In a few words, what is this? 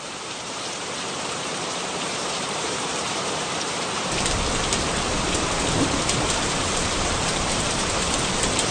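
thunderstorm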